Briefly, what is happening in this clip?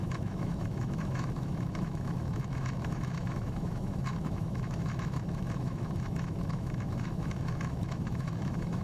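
Steady cabin noise inside a climbing Boeing 777-300ER: the low rumble of its GE90-115B engines at climb power mixed with the rush of air past the fuselage, heard through the cabin window.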